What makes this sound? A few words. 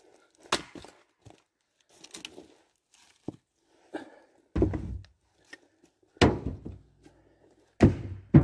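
wood thuds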